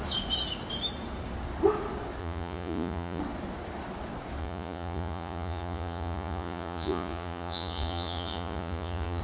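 A few short, faint animal calls, with some high chirps, over a low steady rumble of outdoor ambience.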